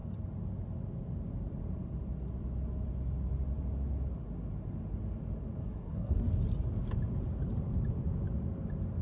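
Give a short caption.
Car driving on city streets, heard from inside the cabin: a steady low rumble of engine and road noise.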